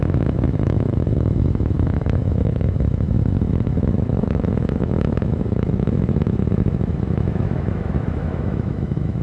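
Atlas V rocket in powered ascent, its RD-180 main engine (throttled down through max Q) and solid rocket boosters giving a steady, dense low rumble with crackling, a little quieter near the end.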